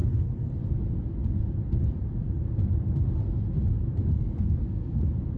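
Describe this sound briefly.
Steady low rumble of a car being driven, heard from inside the cabin, with a few faint clicks scattered through it.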